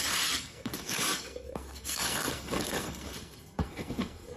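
Gift wrapping paper being torn off a cardboard box and crumpled by hand: a run of quick, loud rips and rustles, fading to a few lighter rustles near the end.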